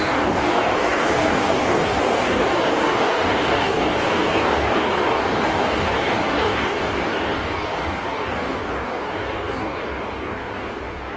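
Class 43 HST power car's diesel engine running, with wheel and track noise as the train moves over the pointwork. Fades through the second half.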